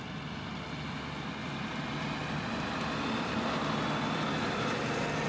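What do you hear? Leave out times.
Jet engines of Airbus A320-family airliners landing.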